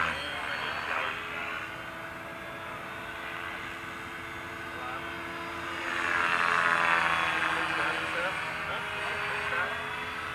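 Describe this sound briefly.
Align T-Rex 550 electric RC helicopter flying, its motor and rotor giving a steady whine that rises and falls in pitch as it moves.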